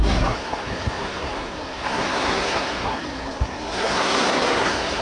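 Small waves breaking and washing up a pebble shore, the hiss of the surf swelling twice, with a brief low rumble of wind on the microphone at the start.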